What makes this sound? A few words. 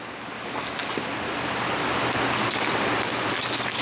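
car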